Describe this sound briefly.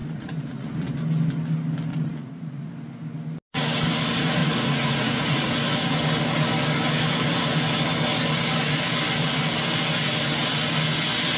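Cutting torch blowing steadily as it burns out rivets in a steam locomotive's riveted steel boiler sheet.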